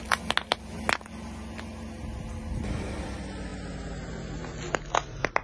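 A car engine hums steadily as the car creeps forward on asphalt. A few sharp clicks come about half a second in. Near the end there is a quick run of sharp pops and crackles as the tyre rolls onto and bursts plastic toothpaste tubes.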